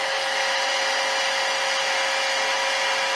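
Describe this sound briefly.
Celestron Evolution 8 telescope mount's slew motor running at speed 9.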